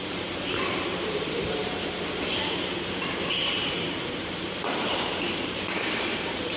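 Badminton rackets striking a shuttlecock during a rally: a few sharp hits with a short echo, two of them about a second apart near the end, over a steady low hum.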